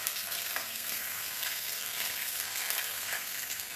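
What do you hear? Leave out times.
Small onions, curry leaves and dried red chillies sizzling in hot oil in a small pan, a tempering being fried for a curry. A ladle stirs them steadily.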